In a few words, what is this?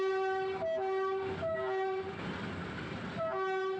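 train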